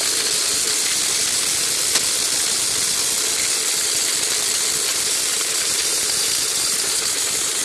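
A 4.5-inch electric angle grinder running at full speed inside a homemade rock-crusher housing, with rocks rattling and grinding inside as they are crushed to powder. The noise is loud and steady throughout.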